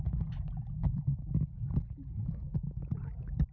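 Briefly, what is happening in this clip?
Sound picked up by a phone microphone held underwater in a swimming pool: a muffled low rumble of moving water, with many small crackles and clicks from bubbles and water against the microphone.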